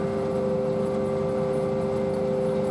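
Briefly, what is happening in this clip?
Ploeger self-propelled pea viner running steadily as it harvests, a constant machine hum with a steady mid-pitched whine over it.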